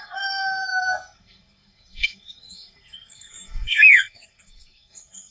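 Birds calling: one steady, held call about a second long at the start, then a loud, short arching chirp about three and a half seconds in, just after a low thump.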